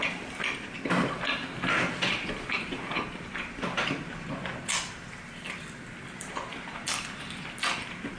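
Close-miked chewing of a pub-style chicken wing: irregular wet mouth clicks and smacks, several a second, with a sharper click about four and a half seconds in.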